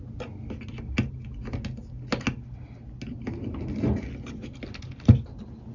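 Small plastic clicks and taps as a battery is slid into a Canon EOS M mirrorless camera's battery compartment and the battery door is handled, with the loudest click about five seconds in.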